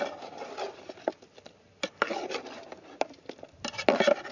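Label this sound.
ladle and pot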